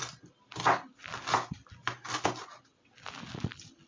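Cleaver chopping ginger on a wooden cutting board: five separate chops spaced about half a second to a second apart, then a longer, softer scrape a little over three seconds in.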